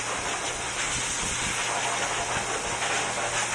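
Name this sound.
hair dryer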